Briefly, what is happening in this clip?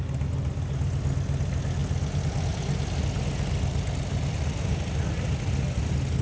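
Air-cooled flat-four engine of a split-window Volkswagen Type 2 bus running at low speed as the bus rolls slowly past, a steady low engine note.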